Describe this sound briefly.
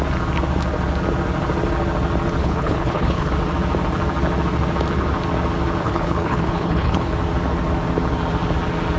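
A steady engine drone: a constant low rumble with a held hum above it that does not change.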